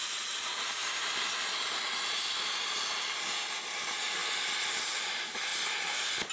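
Handheld plasma cutter cutting through steel plate: a loud, steady hiss of the arc and air jet that starts abruptly and cuts off sharply about six seconds in, leaving a softer hiss.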